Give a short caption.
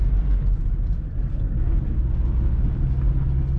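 Car driving, heard from inside the cabin: a steady low rumble of engine and tyre noise.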